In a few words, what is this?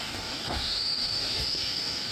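insects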